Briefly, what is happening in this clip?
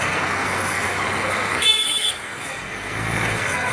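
Loud, steady street din of minibus engines and a crowd of many voices talking and calling at once.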